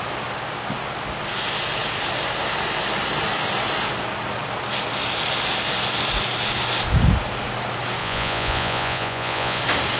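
Aerosol carburetor cleaner sprayed onto a small two-stroke carburetor in four hissing bursts of one to two and a half seconds each, the first two the longest, to flush out remaining dirt. A soft low thud comes about seven seconds in.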